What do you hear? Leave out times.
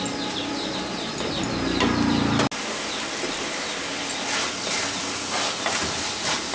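Grated coconut and sugar sizzling in a nonstick pan while a wooden spatula stirs and scrapes through it, the sugar melting over a low flame.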